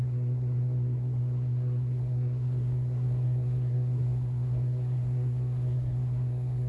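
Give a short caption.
Light high-wing plane's engine and propeller droning steadily, heard inside the cabin on approach to landing.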